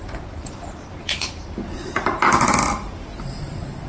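A UV torch's switch clicking, a sharp double click about a second in, then a short rattling clatter as the torch is handled over the fly, before the resin is cured under the UV light.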